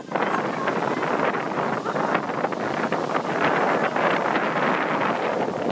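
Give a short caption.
Heavy ocean surf breaking and washing up the beach, with strong wind buffeting the microphone.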